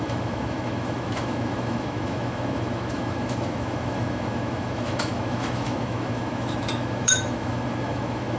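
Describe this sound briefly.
Glass or crockery clinking a few times in a kitchen over a steady low hum.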